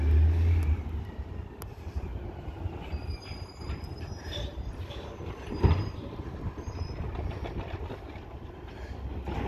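Autocar ACX garbage truck with an Amrep automated side-loader, running on natural gas, rumbling low as it creeps up to the next bins. Thin high squeals come and go through the middle, with a single sharp knock about six seconds in.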